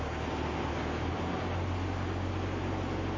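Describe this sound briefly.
USM 30 universal scrap shredder running loud and steady during a demonstration of shredding bearing steel turnings, with a low steady hum under a dense mechanical din.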